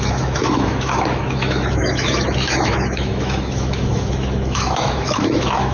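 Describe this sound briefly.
A dog eating from a metal bowl.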